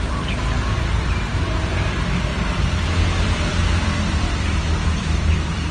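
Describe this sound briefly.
Steady low rumble, like an engine or traffic in the background, with a few faint, short high chirps scattered through it.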